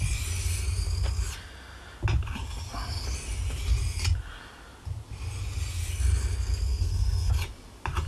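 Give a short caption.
Knife blade stroked back and forth across the 1000-grit side of a white corundum whetstone: irregular scraping strokes with short pauses between them, over a low rumble of handling on the mat, with a few sharp clicks. The edge is felt to be grinding on the stone.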